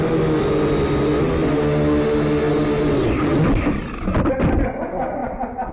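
A motor running steadily with several held pitches, which dies away about two and a half seconds in, followed by a few sharp clicks and knocks.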